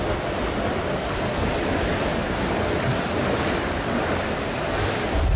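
Strong wind blowing over the microphone above sea waves washing against a rocky shore. A heavy gust buffets the microphone near the end.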